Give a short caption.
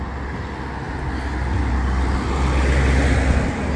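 Road traffic: a motor vehicle passing close by on the street.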